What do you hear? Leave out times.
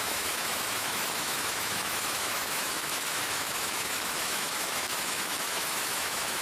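Steady rain falling: an even hiss with scattered louder drops.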